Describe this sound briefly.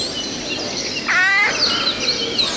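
Songbirds singing in woodland.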